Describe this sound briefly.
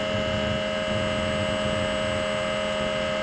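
RC model plane's motor and propeller running at steady throttle, heard from a camera mounted on the plane: a constant whine whose pitch doesn't change, with wind rushing over the microphone underneath.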